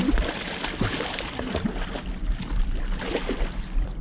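Hooked salmon thrashing and splashing at the surface of shallow water close by, in irregular sharp splashes, the loudest about half a second in and again near the end, over the steady rush of the river.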